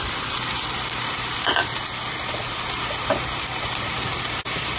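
Leftover steamed rice, canned peas and carrots and scrambled egg sizzling steadily in oil in a frying pan, with a short sharp click about one and a half seconds in.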